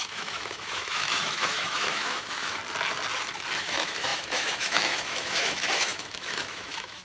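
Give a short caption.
Latex twisting balloons rubbing and squeaking against one another as a long 160 balloon is wrapped around a balloon sculpture.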